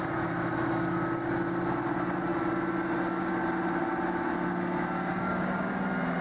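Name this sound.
diesel locomotive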